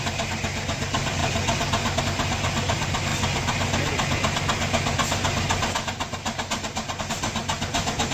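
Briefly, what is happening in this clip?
1909 Advance 22 hp steam traction engine running belted to a sawmill, its exhaust chuffing in a fast, even beat with hissing steam.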